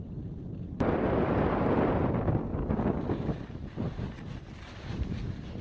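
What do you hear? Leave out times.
Wind rushing over the camera's microphone on a ski slope, the noise swelling and fading in bouts.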